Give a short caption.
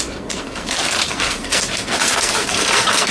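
Crinkling and rustling of packaging with irregular light clicks as small furniture hardware, the dresser's foot pegs, is handled.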